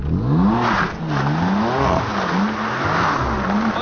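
BMW M4's twin-turbo inline-six revving up and falling back about four times as the car is drifted, with its tires squealing on the pavement.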